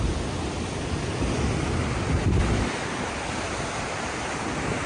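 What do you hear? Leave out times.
Ocean surf breaking and churning against rocky sea cliffs, a steady rushing wash.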